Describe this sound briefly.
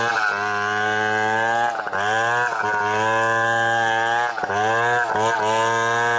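Stihl 070 chainsaw's big two-stroke engine running hard while ripping lengthwise through a log.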